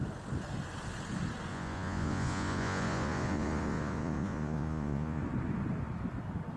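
Jet engines of an Airbus A300-600 airliner landing, a steady rush that swells about two and a half seconds in as it touches down. Gusty wind buffets the microphone underneath.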